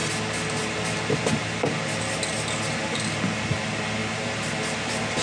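Spray-paint can sprayed in short, faint hisses over a steady low hum, with one sharp click about one and a half seconds in.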